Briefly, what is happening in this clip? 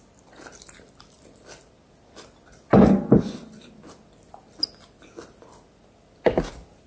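Close-miked chewing of crisp stir-fried Chinese broccoli (kana) stems and beef.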